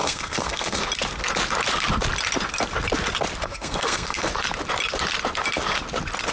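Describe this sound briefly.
Quick, irregular footsteps and rustling of hunters hurrying on foot through the field to get into the blind, with a low rumble underneath.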